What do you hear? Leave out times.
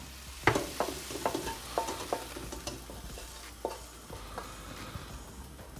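Fried mushrooms sizzling in a nonstick frying pan while a wooden spatula scrapes them out into a stainless steel pot.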